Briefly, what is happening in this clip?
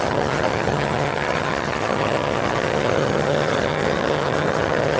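Several moped engines buzzing together on a group ride, their pitch drifting up and down with the throttle over a steady rush of noise.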